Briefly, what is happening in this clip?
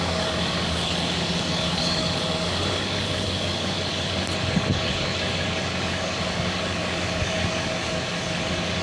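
Pickup truck engine idling steadily.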